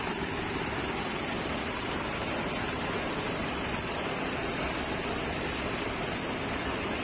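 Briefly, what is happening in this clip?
A motor running steadily.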